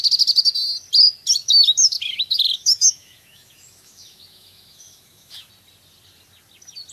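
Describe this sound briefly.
Small songbirds singing.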